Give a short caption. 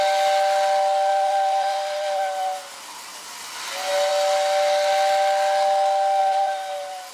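1948 Lionel 2026 model steam train running on its track, its whistle sounding a steady two-note chord. First comes a string of short toots.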